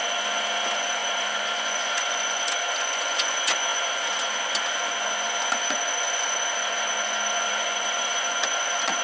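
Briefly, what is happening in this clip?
Scattered sharp clicks and knocks as a small car speaker is handled and fastened into the plastic roof lining of a loader cab, over a steady hum with a few high whining tones.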